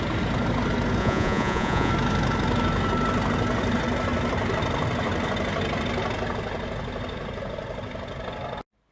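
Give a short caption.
A British Rail Class 37 diesel locomotive (37685), coupled at the rear of the train, goes past with its English Electric V12 diesel engine running loudly over the rumble of coach wheels on the rails.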